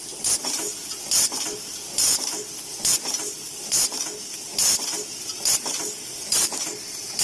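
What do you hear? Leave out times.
Brazing ring inserting machine for U-tubes cycling steadily.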